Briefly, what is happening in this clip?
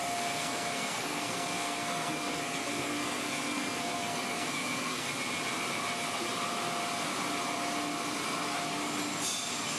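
Steady, loud whoosh of an industrial blower fan.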